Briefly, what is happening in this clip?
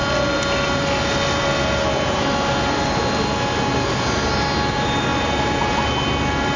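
Boat engine running steadily underway, a loud drone with a few steady humming tones.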